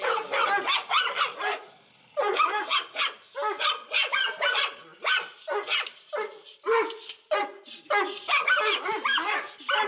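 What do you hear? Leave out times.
Two dogs barking and yelping almost without pause as they wrestle, with a few short breaks.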